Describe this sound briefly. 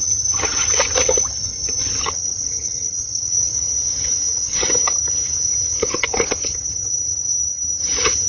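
A steady high-pitched drone of insects chirring.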